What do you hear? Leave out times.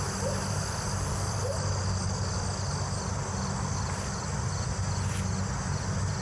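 Evening chorus of crickets and other insects: a steady, fast, high trilling that runs on without a break, faint, over a low steady rumble.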